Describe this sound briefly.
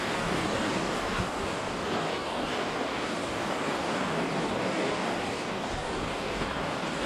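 Sea surf washing over and around rocks, a steady rushing with wind on the microphone.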